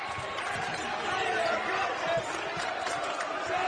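Game sound in a basketball arena: a steady crowd hubbub with faint voices, and the ball bouncing on the hardwood court during live play.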